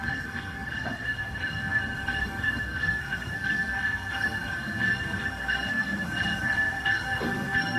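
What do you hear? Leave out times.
Amtrak Siemens ACS-64 electric locomotive approaching at low speed and passing close by.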